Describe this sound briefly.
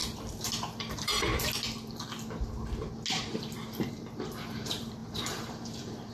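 Fried chicken being eaten close to the microphone: wet chewing and lip smacks coming in scattered bursts, a few of them louder clicks, over a faint steady hum.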